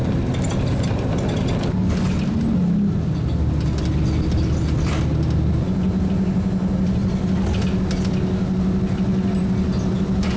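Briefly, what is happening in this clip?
Bus engine and road noise heard from inside the passenger cabin.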